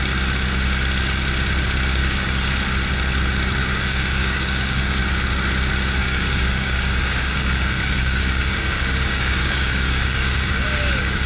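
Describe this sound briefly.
A biplane's radial engine and propeller running steadily at cruise power, a constant drone, heard from the top wing under heavy wind rush on the microphone.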